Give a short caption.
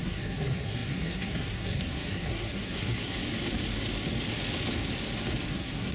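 Heavy rain pattering on the roof and windows of a 2011 Infiniti EX35, heard from inside the cabin over a low rumble of tyres on the wet road.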